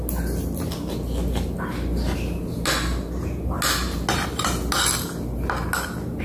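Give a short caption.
Eating with a metal spoon from a ceramic plate: scattered clinks and scrapes of the spoon on the plate, with chewing and mouth sounds. A low steady hum runs underneath.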